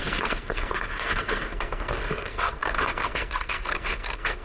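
Scissors snipping through a paper envelope in a run of small, irregular cuts, working round a curve.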